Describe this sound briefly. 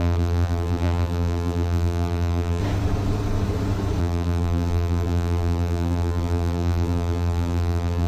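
Okra and potatoes sizzling under a glass lid in a pan.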